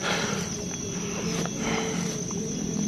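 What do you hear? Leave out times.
Steady high drone of forest insects.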